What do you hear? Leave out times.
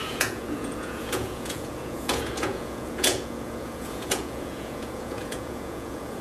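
Irregular clinks and taps of glass bong pieces knocking against the wire rack of a countertop dishwasher as they are fitted in: about nine sharp knocks spread unevenly, over a faint steady hum.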